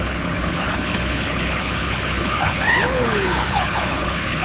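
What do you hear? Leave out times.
Steady drone of the air blower motor that keeps an inflatable jousting arena inflated.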